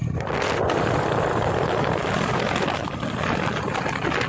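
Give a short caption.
Motorcycle engine running while riding, mixed with wind rushing over the microphone.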